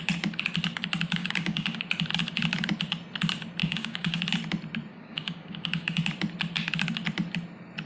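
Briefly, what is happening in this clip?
Fast, continuous typing on an Aquila mechanical keyboard with lubed Sp-Star Polaris Purple switches in a polypropylene plate and ABS Cherry-profile keycaps, with no dampener in the case.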